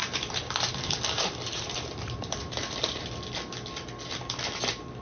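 A stack of glossy trading cards being handled and slid apart between the fingers: a steady run of quick, light card clicks and rustling.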